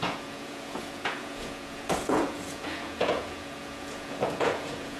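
Irregular light knocks and clatter of a power cable and power supply being picked up and handled, about eight in all, the loudest about two seconds in.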